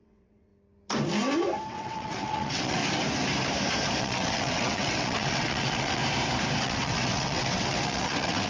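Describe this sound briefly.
Belt-driven 24-inch atta chakki (flour mill) on a 10 HP electric motor being switched on.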